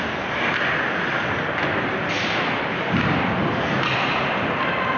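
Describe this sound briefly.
Ice hockey play on the rink: a steady scraping haze of skates on the ice, broken by sharp knocks of sticks and puck.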